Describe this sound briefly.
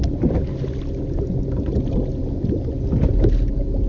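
Wind buffeting the microphone and water slapping against a bass boat's hull, with a steady low hum underneath.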